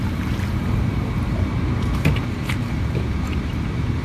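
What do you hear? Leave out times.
Pool water splashing as a swimmer ducks under and kicks up into a handstand.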